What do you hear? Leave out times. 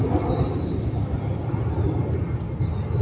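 Outdoor woodland ambience.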